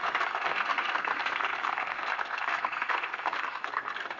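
Crowd applause, many hands clapping at once, thinning slightly toward the end.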